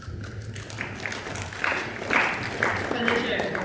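Audience clapping in a hall, scattered claps building after the start, with voices mixed in partway through.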